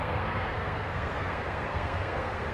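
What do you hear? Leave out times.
Boeing 777-300ER's GE90-115B turbofan engines running as the airliner taxis.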